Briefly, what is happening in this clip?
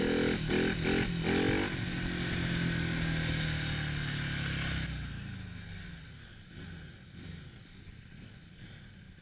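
Speedway bike's single-cylinder engine running hard on the track.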